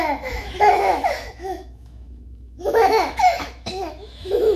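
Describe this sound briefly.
High-pitched laughter in about six bouts, pitch sliding up and down within each.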